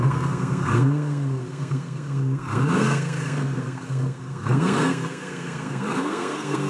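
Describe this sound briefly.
Jeep Grand Cherokee engine idling.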